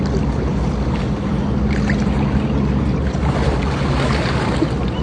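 Pool water sloshing and splashing as a swimmer moves through it and climbs out on the ladder, with the splashing a little brighter about two-thirds of the way in. Wind buffets the microphone throughout, over a steady low hum.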